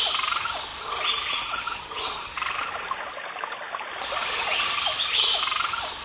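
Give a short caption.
Night chorus of frogs and insects.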